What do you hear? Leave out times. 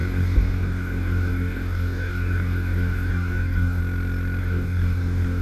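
Yamaha Rhino 700 side-by-side on Camoplast Tatou 4S tracks, its single-cylinder engine running at a steady pace through snow.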